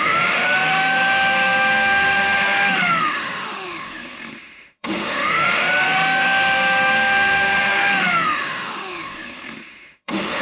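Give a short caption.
Electric blender motor switched on and off again and again.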